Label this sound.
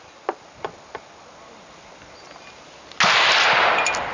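rifle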